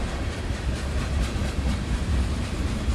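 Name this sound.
freight train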